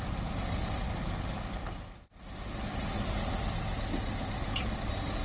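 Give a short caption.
Diesel engines of Caterpillar crawler bulldozers running steadily under load as they push soil.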